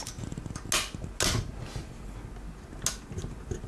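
A CPU cooler fan and its wire spring clip being fitted to the heatsink, giving sharp clicks: two loud ones about half a second apart a second in, and a lighter one about three seconds in.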